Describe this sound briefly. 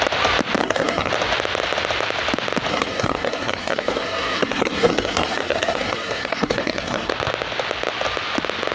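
Fireworks display: a dense, rapid run of sharp pops and bangs going off in quick succession.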